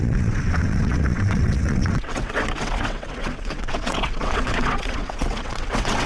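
Mountain bike riding fast down a rocky trail: tyres crunching over loose stones and the bike rattling in a dense run of clicks and knocks. A deep rumble underneath drops away about two and a half seconds in.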